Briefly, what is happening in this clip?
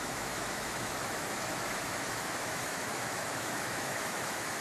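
Heavy rain falling in a steady downpour during a thunderstorm.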